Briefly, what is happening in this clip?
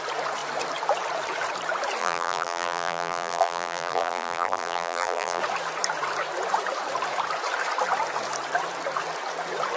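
Steady trickling of running water, like a small babbling stream, with many small splashes throughout.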